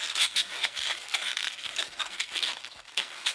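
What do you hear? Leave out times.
Inflated red 260 latex modelling balloons rubbing against each other in the hands as two balloon seams are rotated and twisted together to lock them, a dense run of short scratchy rubs.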